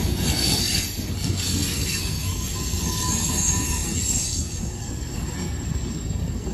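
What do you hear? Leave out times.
Freight cars of a CSX train rolling past close by: a steady rumble of steel wheels on the rails, with brief high-pitched wheel squeals now and then.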